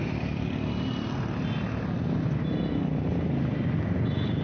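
Steady low rumble of street traffic and vehicle engines.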